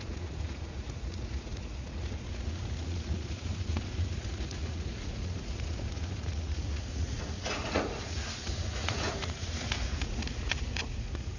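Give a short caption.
Flat iron steak sizzling on a mesh grill grate over a wood fire, with scattered crackles.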